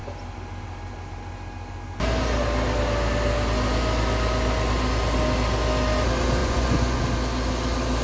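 A 55-tonne Liebherr mobile crane's diesel engine running with a steady low drone while it lowers its man basket. The drone gets abruptly louder about two seconds in, and a thin steady whine rides over it for the next few seconds.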